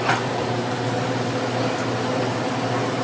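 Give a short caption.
Automatic pancake machine running with a steady electric hum while it cooks and dispenses a pancake.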